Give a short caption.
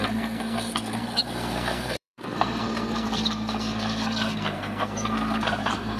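Heavy diesel earthmoving machinery running steadily under a clatter of many small metallic clicks and rattles.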